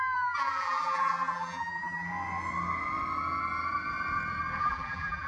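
Fire engine siren wailing as the truck passes, two siren tones gliding down and back up against each other. A loud air horn blast lasting about a second sounds over the siren about half a second in.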